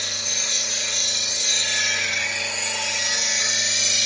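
Slow-speed grinder with a CBN wheel running at about 1400 rpm while a bowl gouge in a sharpening jig is ground against it. A steady motor hum sits under a smooth, even grinding hiss that wavers in pitch.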